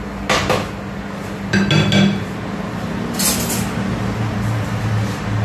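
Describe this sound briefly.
Metal kitchenware clattering.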